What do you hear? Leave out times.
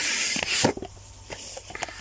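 Hand pump inflating a large vinyl pool float through its hose.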